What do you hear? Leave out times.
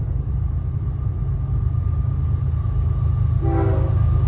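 Florida East Coast GE ES44C4 diesel locomotive sounding its horn in the grade-crossing pattern: long, long, short, long. Its rumble grows louder as it approaches.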